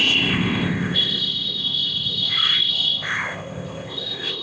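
Street traffic with a car engine pulling away, and a steady high-pitched beep lasting about two seconds, followed by a shorter one near the end.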